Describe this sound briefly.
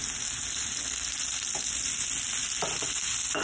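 Breaded chicken tenders sizzling steadily in hot oil in an enamelware frying pan.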